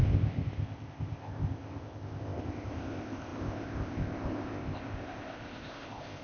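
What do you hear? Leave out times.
Small sea waves washing onto a sandy beach.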